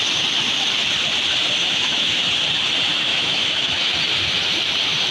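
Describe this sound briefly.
Fast mountain stream cascading over rocks: a steady, even rush of water.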